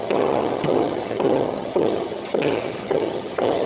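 Footsteps on a hard floor, a sharp knock about every half second, echoing in a large room as a person walks up to a lectern.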